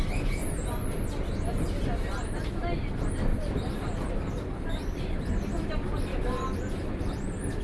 Huangpu District, Shanghai - Line 10 (Shanghai Metro)
from South Shaanxi Road Station to Laoximen Station, Binaural recording, Zoom H6+ Soundman OKM II